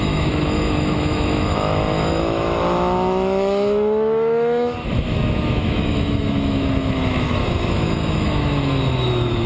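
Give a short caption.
Motorcycle engine heard from an onboard camera, its pitch climbing and falling over and over as it accelerates and backs off through a run of bends, over steady wind and road noise.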